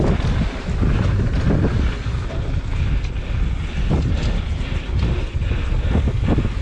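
Wind buffeting a mountain biker's camera microphone at speed down a dirt trail, a steady low rumble mixed with tyre noise and frequent short rattles and knocks from the bike over the bumps.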